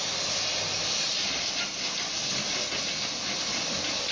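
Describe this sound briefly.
Sany SY215C excavator demolishing concrete: its diesel engine runs under load with a hydraulic hiss, and the bucket knocks, scrapes and crunches through broken concrete and rubble.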